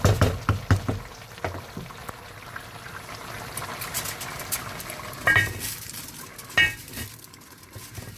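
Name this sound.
cooking pot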